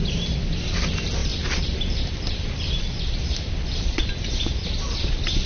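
Outdoor field ambience: a steady high-pitched insect drone, with short bird chirps repeating every fraction of a second. Two sharp clicks come about one and a half and four seconds in.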